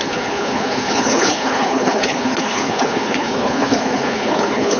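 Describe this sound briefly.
Busy restaurant hubbub: a steady background of diners' chatter with frequent short clinks and taps of metal utensils and dishes around a hibachi griddle.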